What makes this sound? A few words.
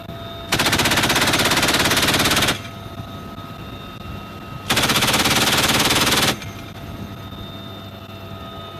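machine gun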